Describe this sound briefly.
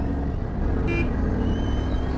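Motorcycle engine running steadily at low city riding speed, a continuous low rumble.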